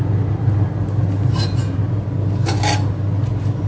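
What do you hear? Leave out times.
Utensils and food knocking against a ceramic serving plate as a dish is plated.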